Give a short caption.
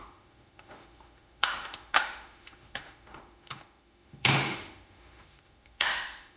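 Hands fitting parts onto a restored pressed-steel toy car: scattered clicks, taps and knocks as pieces are pressed and seated, with a few longer scraping sounds.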